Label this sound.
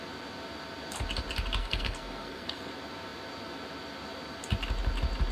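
computer keyboard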